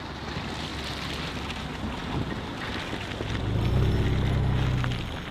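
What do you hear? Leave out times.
A Subaru Outback on a dirt forest road.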